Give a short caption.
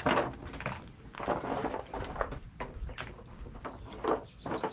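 Hot umu rocks clacking and knocking against each other as they are lifted with split-stick tongs and set down on the oven's stone bed: an irregular run of sharp knocks.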